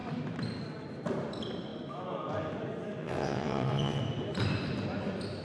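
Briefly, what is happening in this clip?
Live basketball play in a large gym: a basketball bouncing on the hardwood floor, sneakers squeaking and players calling out, all echoing in the hall.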